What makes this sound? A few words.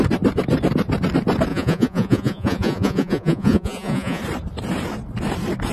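vacuum cleaner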